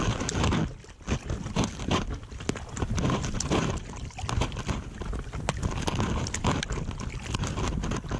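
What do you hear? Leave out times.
Wind buffeting the microphone of a camera mounted low on an inflatable kayak, a loud uneven rumble that rises and falls, with water lapping against the kayak's hull.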